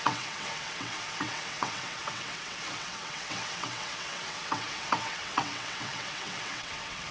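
Ash gourd halwa sizzling in ghee in a nonstick kadai while a wooden spatula stirs it, with scattered light knocks of the spatula against the pan. The stirring stops about five and a half seconds in and the steady sizzle goes on.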